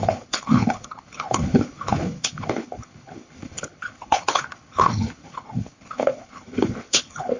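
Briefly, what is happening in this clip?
Biting and chewing of water-soaked terracotta clay pot pieces: many irregular crunches and mouth noises.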